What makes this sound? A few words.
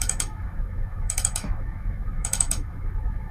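computer mouse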